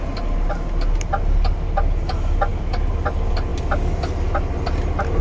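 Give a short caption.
DAF CF 460's PACCAR MX-11 six-cylinder diesel idling, heard inside the cab, with a steady light ticking.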